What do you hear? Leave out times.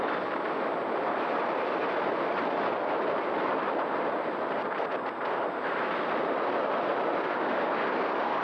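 Heavy wind rush buffeting the onboard action camera's microphone on an electric RC flying wing in flight, with a faint steady motor-and-propeller drone underneath.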